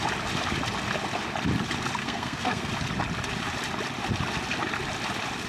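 Muddy water sloshing and splashing as a pair of bullocks drag a wooden leveling board through a flooded paddy field, with a few short, dull thuds from their hooves in the mud.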